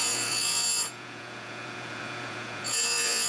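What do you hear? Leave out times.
Electric chainsaw-chain grinder running with a steady motor hum.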